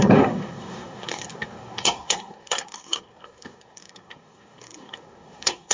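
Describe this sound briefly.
Torque wrench tightening a truck's lug nuts to 140 foot-pounds: sharp metallic clicks, often in close pairs, repeating lug after lug.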